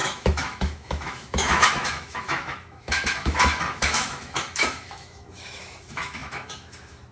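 Gloved punches thudding into a hanging heavy bag in quick bunches, its chains jingling with each hit. The hits tail off about five seconds in.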